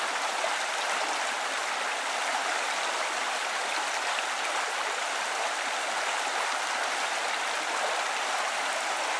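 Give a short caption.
Shallow creek running over rock ledges, a steady rush of water.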